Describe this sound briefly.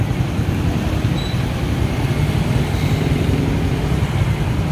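Road traffic going by: motorcycles and small vehicles running past close by, a steady engine rumble.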